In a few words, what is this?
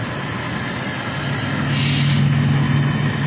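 car engine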